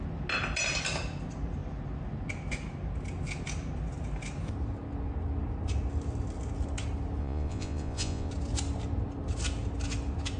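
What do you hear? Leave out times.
Zucchini being trimmed and cored by hand: many short, sharp scraping and snipping sounds.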